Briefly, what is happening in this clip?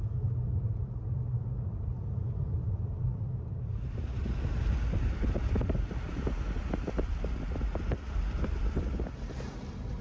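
Car driving, heard from inside the cabin: a steady low engine and road rumble with rushing wind noise.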